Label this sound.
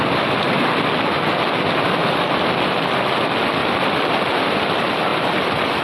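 rain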